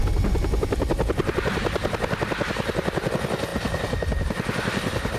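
Helicopter in flight, its two-bladed main rotor beating in a rapid, steady chop that slowly fades.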